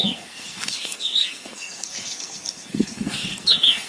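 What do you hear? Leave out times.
Bird calls.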